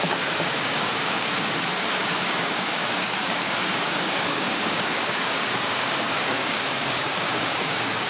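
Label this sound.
rushing noise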